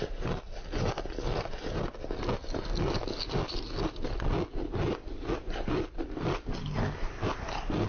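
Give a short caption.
Close-miked biting and chewing of frozen matcha ice, a dense unbroken run of crisp crunches and crackles as the hard ice breaks between the teeth.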